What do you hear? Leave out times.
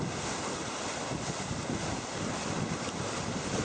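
Bow wave and wake rushing and breaking along the hull of a pilot cutter under sail at speed, with wind buffeting the microphone.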